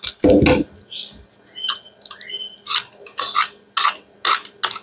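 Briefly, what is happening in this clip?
Kitchen knife striking a cutting board in single strokes and knocks.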